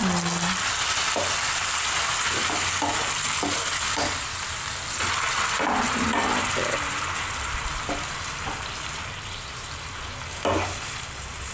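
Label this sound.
frying pan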